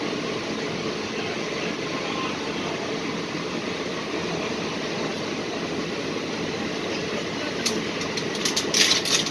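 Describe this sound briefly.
Steady interior noise of a monorail car running, an even hum and hiss of drive and ventilation.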